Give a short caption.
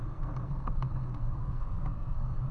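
Wind buffeting the microphone of a helmet-mounted camera on a moving bicycle, with tyre rumble on a rough concrete road: a loud, steady low rumble.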